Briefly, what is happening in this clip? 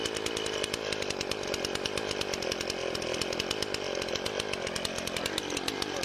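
Old Dolmar two-stroke chainsaw running at a low, rough idle.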